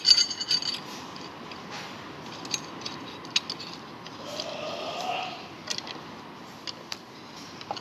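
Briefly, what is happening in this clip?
Steel parts clinking and ringing as a bolt is fitted through the hanging hole of a rusty old adjustable wrench.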